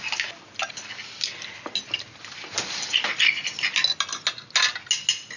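Knives and forks clinking and tapping on china plates as several people eat: irregular sharp clinks, some ringing briefly.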